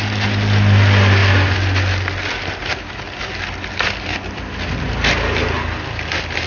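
Grey plastic courier mailer bag being torn open and crinkled by hand, a tearing rustle at first, then quieter crinkling with a few sharp crackles near the end.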